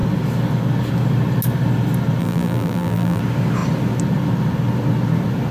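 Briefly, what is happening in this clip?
Stedemon Vouking Samgun titanium framelock flipper knife being closed and handled.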